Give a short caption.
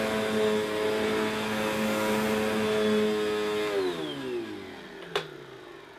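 Hoover Purepower bagged upright vacuum cleaner running steadily as it is pushed back and forth over carpet, its motor hum swelling and dipping with the strokes.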